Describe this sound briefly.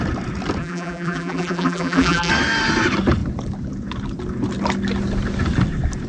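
Electric trolling motor on a bass boat humming steadily in spells, switched on and off as the boat is held along the bank.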